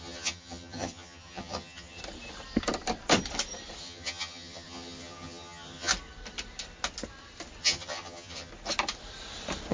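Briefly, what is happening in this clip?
Screwdrivers and a pocket knife prying and scraping at an old tape deck and its plastic trim ring in a truck dashboard: irregular clicks, knocks and plastic scraping, over a low steady hum.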